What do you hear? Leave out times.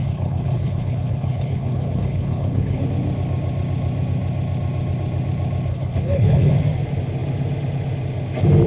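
Car engines revving on an autocross course, heard from the sidelines over a steady low rumble: several rising revs.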